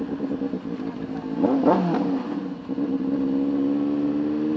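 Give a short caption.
Benelli TNT 600i's inline-four engine, fitted with a Toce aftermarket exhaust, running at low road speed.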